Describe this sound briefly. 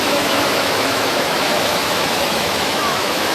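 Indoor swimming-pool hall noise during a race: a steady wash of water splashing from swimmers, with faint voices in the background.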